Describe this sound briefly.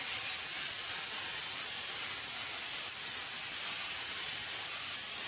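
Steady high hiss of compressed air blowing from a loose compressor hose into a mine tunnel, pushing out the gas so the miners can breathe.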